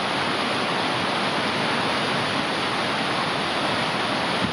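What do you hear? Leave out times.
Fast-flowing mountain stream rushing over rocks as white water, a steady, even rush.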